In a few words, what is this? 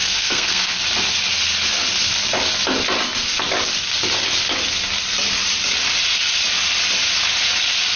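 frying onions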